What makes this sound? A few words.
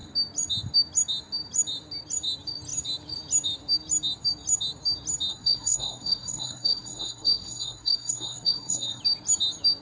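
bird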